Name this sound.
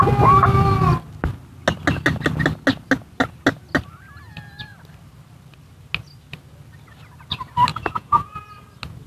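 chicken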